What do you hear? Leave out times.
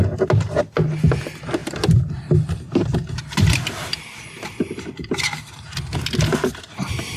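Irregular clicks, knocks and light rattles of a steering wheel lock being handled and hooked onto a car's steering wheel, its metal hook and lock body knocking against the wheel and each other.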